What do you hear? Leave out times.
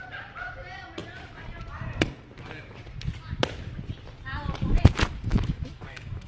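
Sharp kicks of a đá cầu shuttlecock off players' shoes during a rally.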